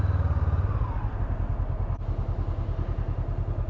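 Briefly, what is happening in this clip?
Honda CB500F's parallel-twin engine slowing and settling to a steady, pulsing idle as the motorcycle rolls to a stop.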